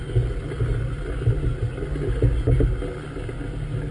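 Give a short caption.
Wind and water around a moored floating vessel, picked up by a mounted GoPro camera: a steady low rumble with irregular knocks and slaps.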